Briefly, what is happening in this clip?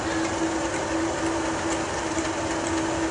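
English Electric Class 37 diesel locomotive idling with a steady engine hum.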